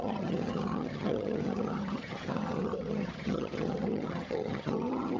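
Two male lions fighting, roaring loudly and almost without a break.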